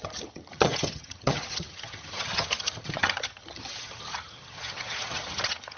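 Black plastic plant pot being flexed and worked off a root ball of potting compost: irregular crinkling and scraping, with a few sharper knocks, the loudest about a second in.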